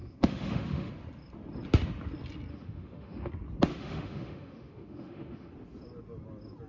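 Aerial firework shells bursting in the sky: three loud, sharp bangs about one and a half to two seconds apart, with fainter pops between them, each trailing off in a long echo.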